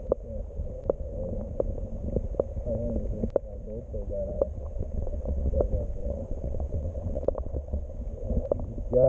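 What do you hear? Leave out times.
An action camera held underwater in lake water.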